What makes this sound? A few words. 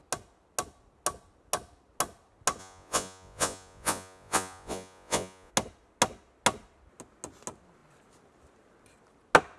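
hammer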